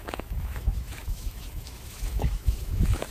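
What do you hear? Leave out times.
Slow, irregular footsteps through grass.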